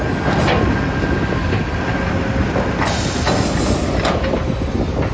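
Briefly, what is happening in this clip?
Sumitomo SH250-6 hydraulic excavator working under load: its diesel engine runs steadily while the bucket dumps soil into a dump truck and swings back to dig.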